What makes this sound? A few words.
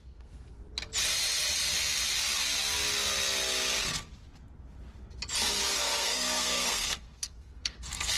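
power tool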